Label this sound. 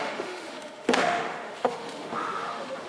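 rattan sword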